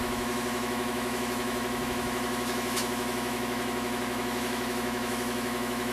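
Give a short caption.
Steady, even machine hum from running shop equipment, with a few faint clicks as small engine parts are handled.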